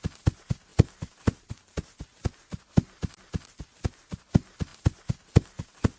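Horse hooves galloping: a steady run of hoofbeats, about four a second.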